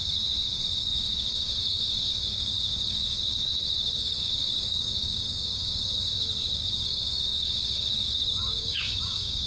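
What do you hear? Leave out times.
Steady high-pitched insect drone.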